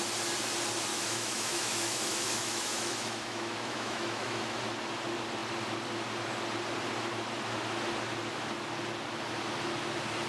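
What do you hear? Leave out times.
Christ Varius automatic car wash running its high-pressure program: a steady hiss of water spray over the machine's steady motor hum.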